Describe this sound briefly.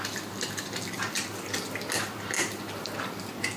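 An American Hairless Terrier and a Sphynx cat chewing and gnawing at a piece of chicken.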